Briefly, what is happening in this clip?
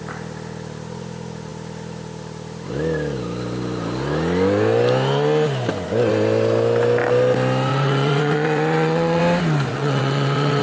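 Yamaha XJ6 motorcycle's inline-four engine idling steadily.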